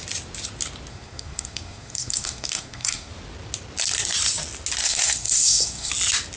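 Plastic packaging of a new liquid eyeliner crinkling and rustling as it is handled: scattered light clicks and rustles at first, then a longer stretch of crinkling from about three and a half seconds in.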